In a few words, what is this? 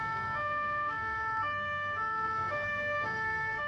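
police siren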